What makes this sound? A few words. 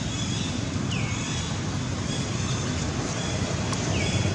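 background noise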